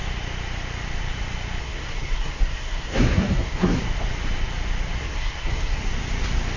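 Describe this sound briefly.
Scattered faint knocks and handling noises of a laptop's power cord being plugged into a wall socket off-microphone, over a steady low room hum.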